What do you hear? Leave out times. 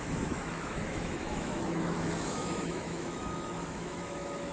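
Asphalt road roller's reversing alarm beeping at an even pace over its diesel engine running.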